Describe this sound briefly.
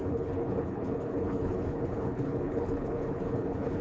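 Electric cogwheel railcar of the Pilatus Railway running downhill on its rack track, heard from inside the cab: a steady running drone with a constant low hum.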